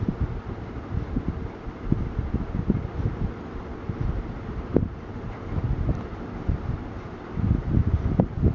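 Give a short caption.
Steady fan hum with a constant faint whine, under irregular low rumbling and a few soft bumps of handling noise on the microphone.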